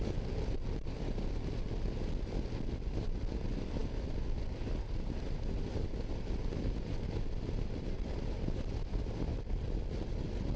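BMW touring motorcycle running at a steady road speed, heard from the rider's seat: a steady low engine drone mixed with road and air noise, without changes in pitch.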